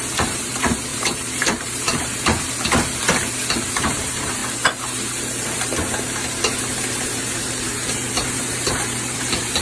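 Wire potato masher working boiled potatoes in a stainless steel pot: its metal clicks and knocks against the pot several times a second, more sparsely in the second half. Under it runs a steady sizzle of steak frying in a cast iron pan.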